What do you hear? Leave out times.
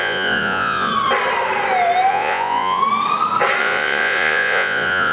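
A siren wailing.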